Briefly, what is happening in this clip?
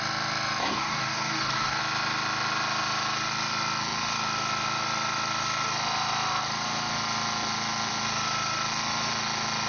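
Small engine of a hydraulic rescue-tool power unit running steadily, driving a hydraulic spreader or cutter worked on a car door; its note shifts slightly a few times.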